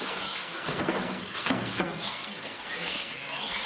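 Two radio-controlled monster trucks launching and racing on a concrete floor, their motors whining in rising and falling sweeps, with a few sharp knocks along the way.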